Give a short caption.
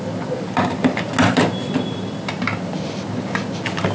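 Light clicks and taps of hands handling the plastic housing of a JBL Flip 2 speaker during disassembly.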